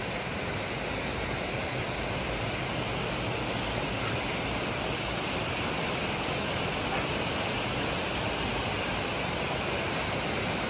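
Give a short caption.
Steady rushing of a cascading stream and its small waterfalls, whitewater pouring over rock ledges.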